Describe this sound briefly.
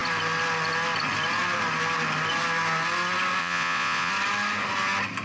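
VW Polo 16V stock car's engine heard from inside the cockpit under racing load, revving hard, its pitch climbing and falling over and over as the driver accelerates and lifts off for the corners.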